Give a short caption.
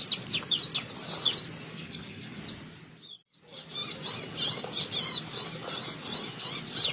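Small prinia (prenjak/ciblek) calls, most likely a lure recording played to draw the birds in. They come as a dense, fast run of high chirps and trills.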